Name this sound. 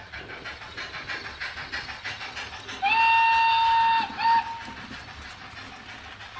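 model train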